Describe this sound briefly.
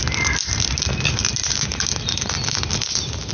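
Young campfire of dry pine twigs crackling as it catches, with a dense, irregular run of sharp pops and snaps.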